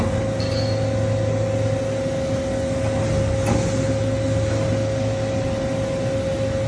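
SNK RB-200F CNC gantry machining center running under power: a steady hum with a constant high whine over it.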